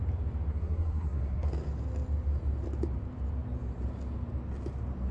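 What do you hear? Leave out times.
Steady low rumble with a low hum throughout.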